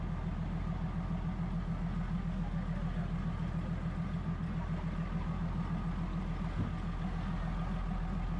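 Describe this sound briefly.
A heavy engine idling steadily, a low even hum that does not rise or fall.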